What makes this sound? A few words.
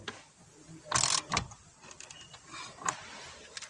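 socket ratchet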